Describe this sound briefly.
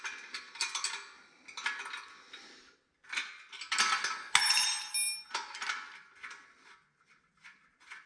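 Steel hand wrenches clinking and scraping against a bolt and the steel bender post as a nut is turned to set a threaded insert.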